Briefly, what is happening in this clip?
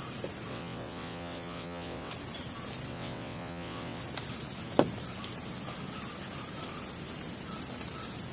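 Insects drone steadily at a high pitch in a swamp chorus.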